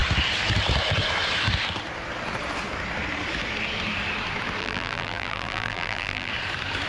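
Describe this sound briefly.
Running noise of an HO scale model train on KATO Unitrack, heard from a camera riding on it.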